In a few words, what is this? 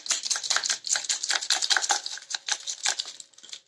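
spice shaker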